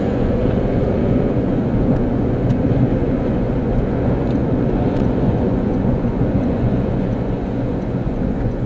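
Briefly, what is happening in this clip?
Car engine and road noise heard inside the cabin as the car pulls out and picks up speed.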